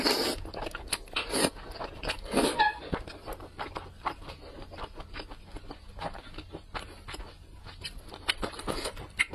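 Close-miked eating of wide flat noodles in chili oil: a loud wet slurp at the start and a couple more soon after, then steady wet chewing with many small sticky mouth clicks and smacks.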